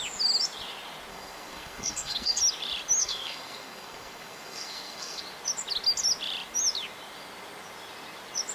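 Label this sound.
reed bunting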